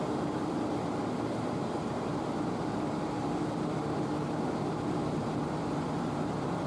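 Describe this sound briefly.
Steady hum of trams standing at a tram stop with their onboard equipment running, over a background of traffic noise.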